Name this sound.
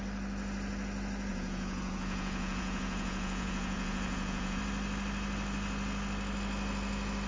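diesel engine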